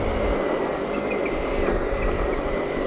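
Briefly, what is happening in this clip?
Gardena electric lawn scarifier switched on and running steadily as it is pushed across the lawn, its spinning blades raking up dead thatch from the grass.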